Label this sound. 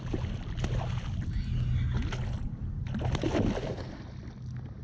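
fish splashing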